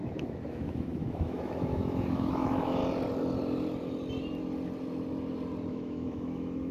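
A motor vehicle's engine running, swelling to its loudest about two and a half seconds in and then holding a steady hum.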